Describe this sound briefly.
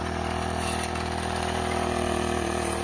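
Petrol brush cutter engine running at high revs while mowing alfalfa, its pitch wavering with the load.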